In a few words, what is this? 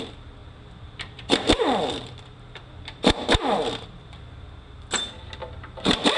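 air ratchet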